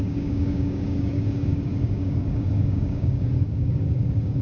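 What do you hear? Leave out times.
Steady jet airliner engine noise: a deep rumble under a constant drone-like hum.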